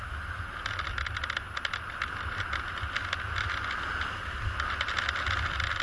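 Airflow over the camera microphone in paraglider flight: a steady low wind rumble with a hiss over it, and spells of rapid fine clicking.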